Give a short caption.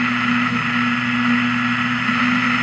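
Onboard sound of a radio-controlled model airplane in flight: its motor and spinning propeller make a steady whine over rushing air.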